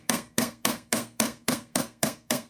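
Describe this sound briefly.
Hammer tapping a pin punch to drive out the barrel retaining pin of an Umarex Legends Cowboy Rifle (a CO2 replica of the Winchester Model 1894).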